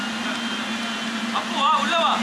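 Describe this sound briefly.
Open-field background with a steady low hum and a faint beeping tone that repeats on and off.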